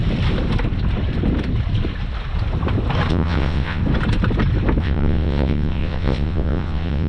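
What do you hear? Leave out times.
Steady wind buffeting the microphone, with sea water washing around a small fishing boat.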